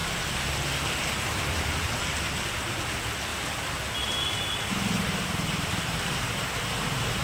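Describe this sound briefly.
Steady rain falling on a wet paved street.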